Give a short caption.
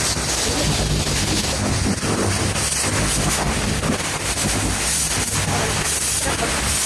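High-pressure water jet from a pressure washer lance blasting grime off paving slabs.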